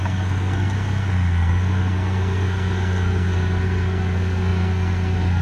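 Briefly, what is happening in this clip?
Heavy diesel engine of earthmoving machinery running steadily with a deep, even hum.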